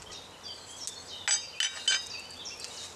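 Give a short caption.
Metal billy can and its lid clinking as the lid is handled and lifted off.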